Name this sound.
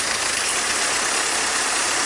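vehicle engine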